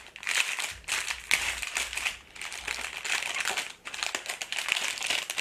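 Clear plastic wrapping around small toy figurines crinkling and rustling in quick, irregular handfuls as it is handled and opened close to the microphone.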